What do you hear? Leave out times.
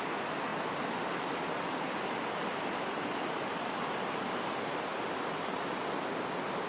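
Steady, even rushing of distant glacial meltwater streams and waterfalls.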